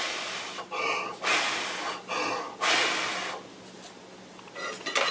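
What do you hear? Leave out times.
Small parts and wires being handled on a plastic instrument cluster housing on a workbench.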